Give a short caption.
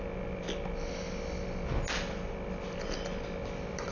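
A steady background hum made of several fixed tones.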